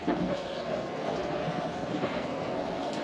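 Hydraulic slide-out room of a fifth-wheel RV retracting: the slide mechanism runs with a steady mechanical noise as the room moves in.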